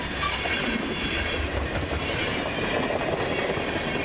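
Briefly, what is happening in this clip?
Freight cars of a long mixed freight train rolling past at speed: a steady heavy rumble with steel wheels clacking over the rail joints and a wavering high squeal from the wheels on the rail.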